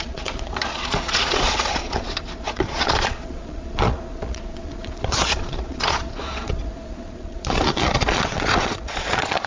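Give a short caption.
Baking paper crinkling and rustling as it is folded into a glass container and a tart slice is lifted onto it, with short scrapes and light knocks of the container.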